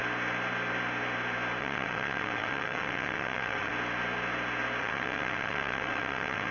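Steady hum and hiss of the Apollo 16 mission audio recording between crew transmissions, with a faint steady high tone over it.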